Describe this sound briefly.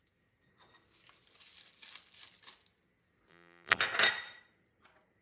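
Kitchen handling sounds: about eight separate knocks and clinks of ceramic dishes and a glass jar against a stone countertop and a ceramic mixing bowl.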